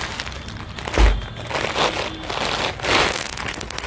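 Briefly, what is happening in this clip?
Clear plastic packaging crinkling as a packed suit is handled and opened.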